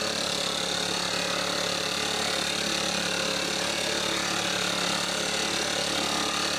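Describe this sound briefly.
Two-stroke engine of a backpack mist blower running steadily at a constant pitch, blowing fertilizer granules out through its hose.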